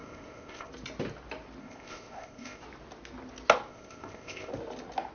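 Light clicks, taps and scuffles of green-cheeked conures moving and pushing about on a small wooden tabletop soccer board, with a sharp knock about three and a half seconds in and another clatter near the end.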